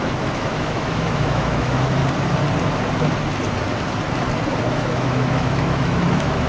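Heavy rain falling steadily, a constant hiss, with a low engine rumble from street traffic under it.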